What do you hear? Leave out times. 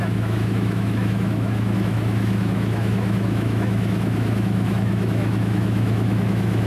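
A cruise boat's engine drones steadily with a low hum, over the rush of water and wind.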